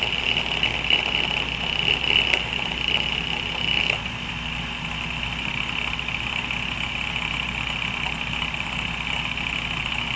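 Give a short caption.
Homemade simple DC motor running.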